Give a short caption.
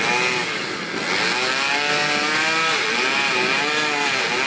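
Two-stroke chainsaw running under load, its pitch rising and falling over and over as it cuts.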